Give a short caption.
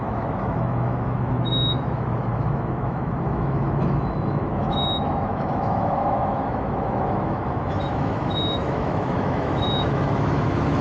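Vehicle engines and road traffic at a gas station, with a steady low hum throughout.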